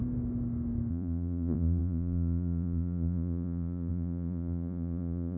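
BMW E46 M3's straight-six running through a Supersprint exhaust at steady revs, its note sinking slowly as the revs ease off, over a low rumble. A brief tick about one and a half seconds in.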